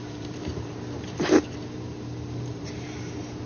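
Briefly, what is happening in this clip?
Steady low mechanical hum of a household appliance, with faint scattered scratches and taps as a kitten grapples with the wooden legs of a TV tray on carpet. One sharp knock late on is the loudest sound.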